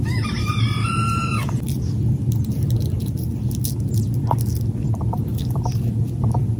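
A rooster crows once, one call of about a second and a half, over a steady low background rumble; a single sharp click follows a few seconds later.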